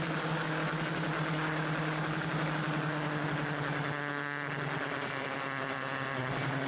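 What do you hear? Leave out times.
Sport motorcycle engine running hard at track speed, heard from on the bike with steady wind rush.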